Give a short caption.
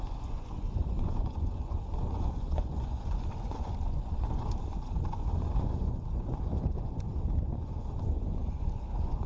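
Mountain bike descending a rocky dirt trail: a steady low rumble of wind buffeting the camera microphone and tyres rolling over dirt and rock, with scattered knocks and rattles from the bike over rough ground.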